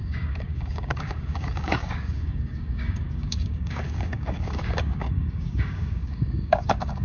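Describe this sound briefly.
Cardboard gift box and its paper and plastic packaging being handled and opened, with scattered irregular taps, clicks and rustles over a steady low rumble.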